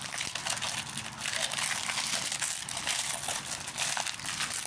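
Plastic shrink-wrap crinkling and crackling as it is peeled and torn off a DVD case: a continuous rustle full of small crackles.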